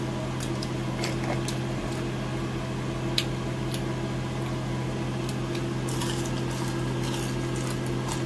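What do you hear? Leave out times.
Steady low machine hum, like a fan or appliance running, with a few faint clicks and taps scattered through it as food is handled at the table.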